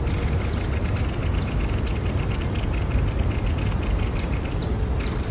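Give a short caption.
Songbird singing in the forest.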